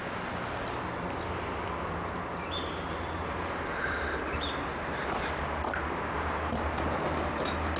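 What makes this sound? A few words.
birds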